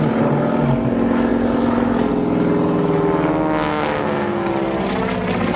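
North American Harvard Mk. II's Pratt & Whitney R-1340 Wasp radial engine and propeller in display flight overhead, a steady drone that drops in pitch in the second half as the plane goes by.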